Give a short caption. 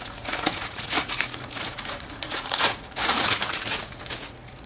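Plastic packaging crinkling and rustling as it is handled, in a dense run of small crackles.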